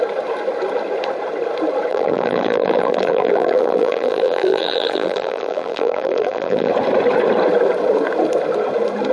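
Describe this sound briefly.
Scuba diver's breathing heard through an underwater camera.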